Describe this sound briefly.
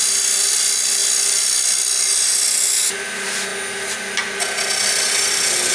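Wood lathe spinning a wooden handle blank while a hand-held turning tool cuts it: a steady hiss of cutting over the lathe motor's hum.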